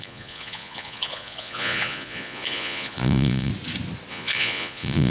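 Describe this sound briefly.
Water poured from a glass bottle into a drinking glass and drunk, with a few light clinks of glass.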